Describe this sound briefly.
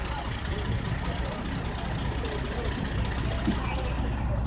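A fire truck's diesel engine running steadily with a low hum.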